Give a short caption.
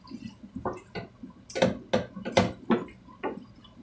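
A wooden spoon stirring food in a metal frying pan, with irregular clicks and knocks as it strikes the pan.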